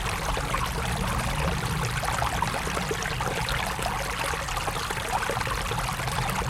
the city, the country & me: may 7, 2011